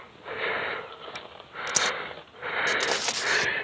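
A person breathing close to the microphone: a few noisy breaths, each about half a second to a second long, with short gaps between.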